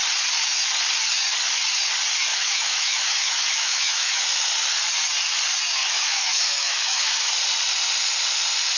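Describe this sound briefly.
Handheld angle grinder with a sanding disc running against a sonokeling (rosewood) knife handle, a steady high hiss.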